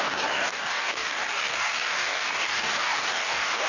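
Studio audience applauding, a dense, even clatter of clapping.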